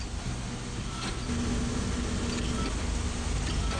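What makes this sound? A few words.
hydraulic press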